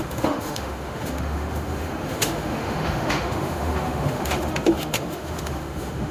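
Scattered light clicks and knocks of a bicycle trailer's wheel, axle pin and rubber cap being handled, the sharpest about five seconds in, over a steady low background rumble.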